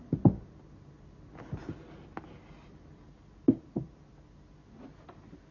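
Wooden knocks and clunks from the hinged top lid of an old wooden chest of drawers: two sharp knocks just after the start, a softer scrape and a click around two seconds in, two more knocks near four seconds, and faint taps after five.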